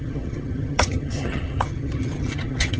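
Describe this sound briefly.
Light, irregular plastic clicks and taps from a 1/24 scale mini rock crawler being turned over and handled, its plastic chassis, wheels and battery compartment knocking under the fingers.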